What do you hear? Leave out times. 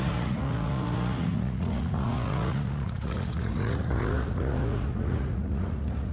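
ATV engine revving up and down again and again as the throttle is worked.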